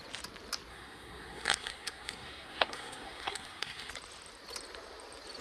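Bicycle riding along a road: a steady hiss of tyres and air under irregular light clicks and rattles from the bike over bumps, with one louder knock about a second in.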